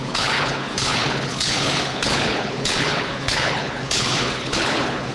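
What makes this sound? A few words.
power hammer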